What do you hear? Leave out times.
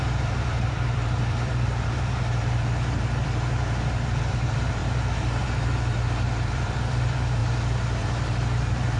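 Heavy engine driving a sand-dredging water pump, running at a steady low drone. A steady hiss over it comes from the high-pressure hose jet washing the sand into slurry.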